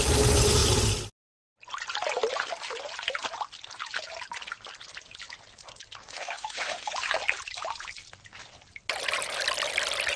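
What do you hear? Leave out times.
Water running from a pull-down kitchen faucet's spray head and splashing, in a series of short clips that start and stop abruptly. The flow changes between a spray and a steady stream.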